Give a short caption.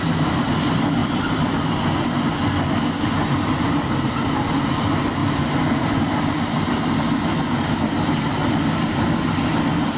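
Inside the cab of steam locomotive #734, a 2-8-0 Consolidation, working up a grade. The engine and its running gear make a loud, steady din that does not let up.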